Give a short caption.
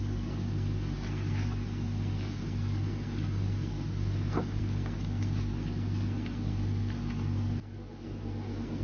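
A steady low machine hum runs throughout, with a few light clicks and rustles of a spoon and croissants being handled.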